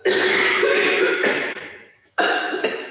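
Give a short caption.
A woman coughing hard in four loud bouts, each starting sharply and tailing off.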